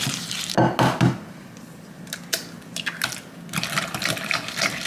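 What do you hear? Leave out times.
A wire whisk beating butter, sugar and rice syrup into a thick batter in a glass mixing bowl, in several bouts of scraping and rapid ticking against the glass with short pauses between them.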